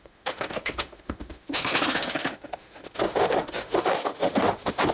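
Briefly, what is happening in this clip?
Rapid mechanical clicking and rattling from work on a 1964 Triumph TR4's steel door.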